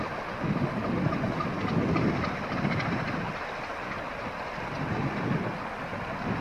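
Narrow-gauge steam train passing, double-headed by Quarry Hunslet tank locomotives: a steady working sound of the engines and the coaches running on the rails.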